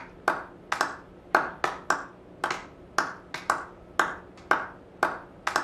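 Thin applause from one or two people clapping slowly and unevenly, each clap echoing in the hall. It is the sparse clapping of a nearly empty house at a curtain call.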